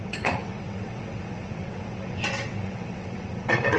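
A steel lid clanking onto a stainless-steel kadhai: a light clink about half a second in, a short scrape around two and a half seconds, then a quick cluster of metal clanks near the end as the lid goes on.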